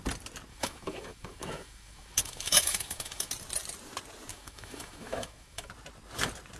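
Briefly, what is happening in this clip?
Car keys jangling, with scattered clicks and rustles of handling in the car's cabin.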